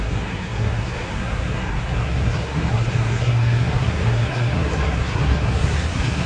Soundscapes > Urban
Busy Traffic With Low Planes Passing By And Subtle Bird Sounds
Recorded with Zoom H6 XY-Microphone. Location: Athens / Greece; on a balcony in Akadimias Steet in March 2025.